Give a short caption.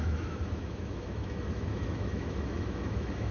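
Diesel-electric locomotive idling with a steady low rumble.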